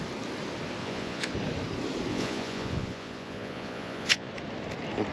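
Wind buffeting the microphone, with a sharp click from the spinning reel about four seconds in.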